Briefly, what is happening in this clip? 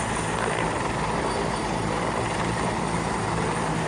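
Military search-and-rescue helicopter, a CH-146 Griffon, hovering with a steady drone of its engine and rotor.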